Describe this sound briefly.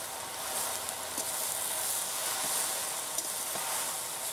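Jute leaves frying in oil in an aluminium pot.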